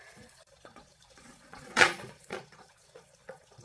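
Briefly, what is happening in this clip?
Split bamboo strips and bamboo poles clattering and knocking as they are handled and set down: scattered knocks.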